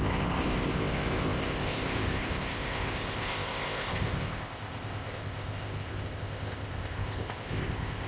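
Semi truck's diesel engine running with a steady low rumble as the tractor and tanker trailer pull forward at low speed. The sound drops a little about four and a half seconds in.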